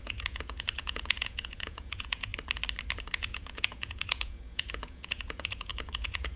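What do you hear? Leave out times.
Fast, continuous typing on a TKC Portico mechanical keyboard with lubed and filmed TKC Kiwi tactile switches, Kinetic Labs BOW keycaps and its plate foam removed: a dense stream of key clacks with a few brief pauses.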